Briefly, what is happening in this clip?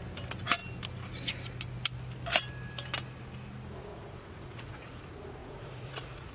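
Hinged stainless steel panels of a folding twig stove clinking and clicking as it is unfolded and snapped into shape.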